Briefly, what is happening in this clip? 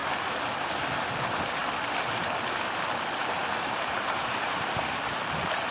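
Water falling in a stream from a fountain spout into a pool, a steady splashing rush that does not change.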